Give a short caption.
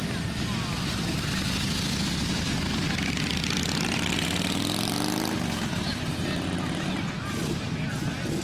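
Several Harley-Davidson V-twin motorcycles running and riding off past, the engines rising in revs as they pull away, with voices mixed in.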